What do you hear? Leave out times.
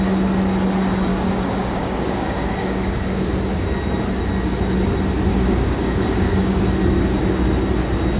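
Sulzer 6RTA62 two-stroke slow-speed marine diesel running at full speed, heard close by its VTR turbocharger: a loud, steady engine-room din with a constant low hum and faint high whine tones.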